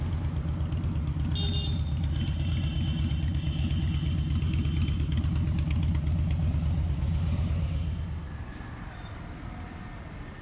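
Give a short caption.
Street traffic.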